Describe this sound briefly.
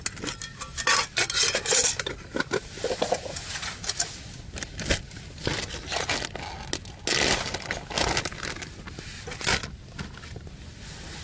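An iClimb mini folding camp table being set up: its aluminium slats and leg frames click, rattle and knock at irregular moments, with a few louder clacks, and some rustling of fabric and bags in between.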